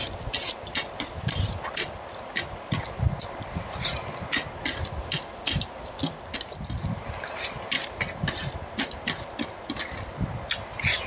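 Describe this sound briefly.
Close-up eating sounds of rice and mutton paya curry eaten by hand: irregular wet chewing smacks and clicks, with squishes as the fingers mix rice and gravy on the plate.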